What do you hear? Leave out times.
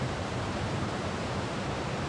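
A slow river flowing: a steady, even wash of water with no distinct splashes.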